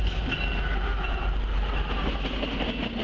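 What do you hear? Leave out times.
Freight train passing close.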